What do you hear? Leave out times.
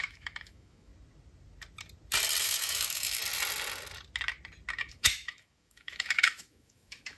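Die-cast toy cars being handled: light clicks and taps of small metal and plastic parts.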